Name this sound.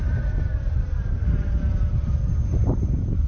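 wind noise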